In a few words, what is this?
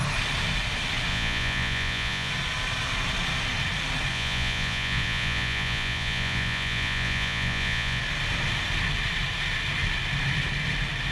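motorcycle engine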